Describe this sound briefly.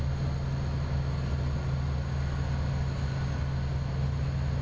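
Vossloh G 1206 diesel locomotive running under way, heard from inside the cab.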